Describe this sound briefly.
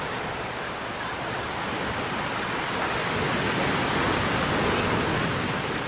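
Sea surf.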